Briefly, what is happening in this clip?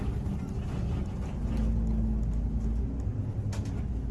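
City bus driving, heard from inside near the front: a steady low engine and road rumble.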